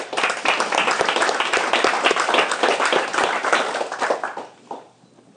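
Small audience clapping in welcome, dying away about four and a half seconds in.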